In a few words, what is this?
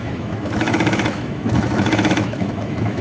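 sewing machine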